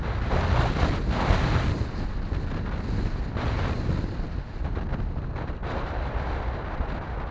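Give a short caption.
Car driving noise picked up by a dashcam inside the cabin: a steady rumble of engine and tyres on the road, with wind noise on the microphone.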